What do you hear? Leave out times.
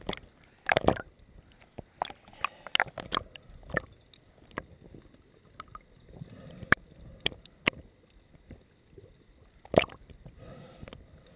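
Water sloshing and gurgling, broken by irregular knocks and bumps.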